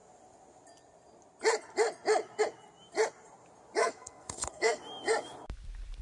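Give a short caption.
A dog barking repeatedly, in short runs of two to five barks with pauses between.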